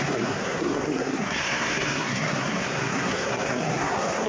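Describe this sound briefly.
Loud, steady rushing noise, like rushing water or wind, over an intro logo.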